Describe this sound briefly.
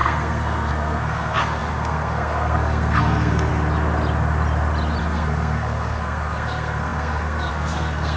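Single-engine light aircraft's piston engine and propeller droning steadily as it flies over, swelling and fading slowly in loudness.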